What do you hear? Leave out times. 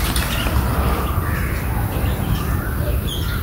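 A crow cawing faintly.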